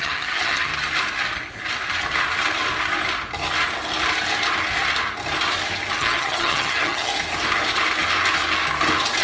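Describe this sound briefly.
Raw peanuts being dry-roasted in an aluminium wok and stirred with wooden chopsticks: a steady, dense rattle and hiss of the nuts tumbling against the metal, with many small clicks, until the skins split for peeling.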